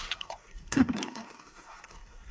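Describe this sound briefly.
Shallow seawater lapping and trickling among rocks in a tide pool.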